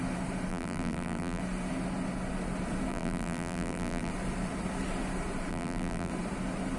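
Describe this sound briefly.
Inside a moving car: a steady engine hum with tyre and road noise.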